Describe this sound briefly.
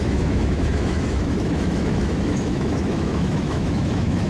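Freight train cars of hoppers, boxcars and tank cars rolling past close by: a steady, loud rumble of steel wheels on the rails, with clickety-clack over the rail joints.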